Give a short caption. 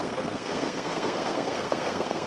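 Steady rush of wind and road noise with the engine of a Yamaha XT1200Z Super Ténéré parallel-twin motorcycle running at road speed.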